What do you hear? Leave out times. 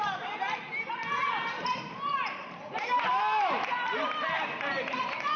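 A basketball bouncing on a hardwood gym floor during play, as a run of short knocks, under shouting voices of players and spectators throughout.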